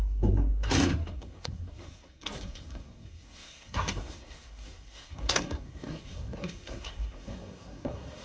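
A 1930s Wertheim single-speed passenger lift's motor hums, then stops with a clunk about half a second in as the car comes to rest. After that, a run of separate clicks and clunks follows as the lift's doors and latches are worked.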